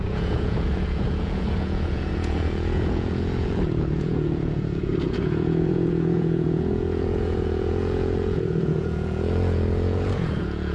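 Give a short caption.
Pit bike engine being ridden, its pitch climbing and dropping again and again as the throttle is opened and closed.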